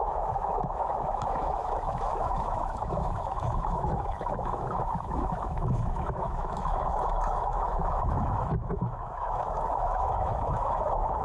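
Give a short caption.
Muffled water noise recorded by an underwater camera.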